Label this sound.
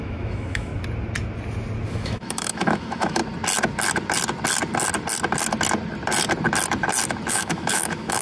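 ratchet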